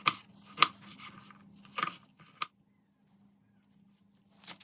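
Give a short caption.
Green onions rustling as they are handled.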